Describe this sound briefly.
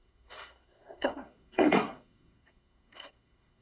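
Cookware being handled and set down on a counter: a string of separate knocks and clatters.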